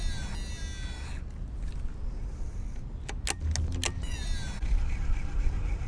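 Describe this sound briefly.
Baitcasting reel whining as line runs off the spool on a cast, the pitch sliding down as the spool slows.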